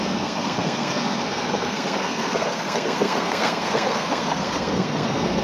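Shallow rocky river running steadily over stones, with a few splashes in the middle as a Nova Scotia duck tolling retriever runs through the shallows.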